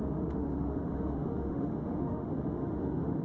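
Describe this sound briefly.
Steady cabin noise of an Airbus A319 in descent: the even rumble of engines and airflow heard from a window seat.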